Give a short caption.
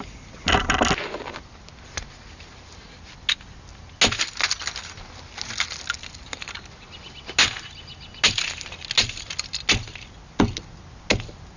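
A hammer beating a CRT TV deflection yoke apart on hard ground. First come a few irregular blows with plastic cracking and breaking.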